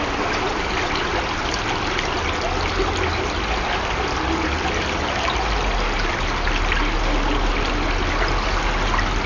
Soundscapes > Nature
A recording of water from a small stream passing through a trash screen.